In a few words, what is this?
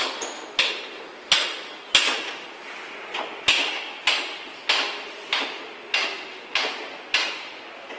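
hand stacker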